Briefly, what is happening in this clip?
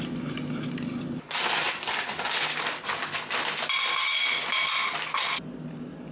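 Wire whisk clicking against a ceramic ramekin as dumpling dough is mixed.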